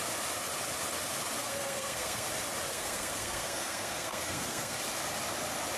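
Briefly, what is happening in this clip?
Steady rush of a small rock cascade pouring into a natural swimming pool.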